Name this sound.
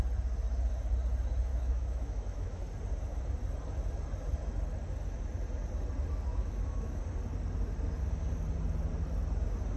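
diesel locomotive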